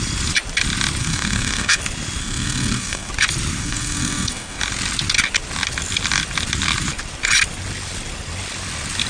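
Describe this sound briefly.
Blue abrasive sanding sponge rubbing over the brass body of a Tilley storm lamp: a steady scratchy hiss with scattered light ticks.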